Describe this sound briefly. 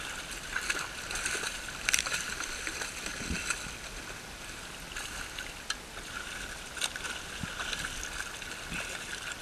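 Sea water lapping and splashing against a kayak's hull, with scattered light clicks.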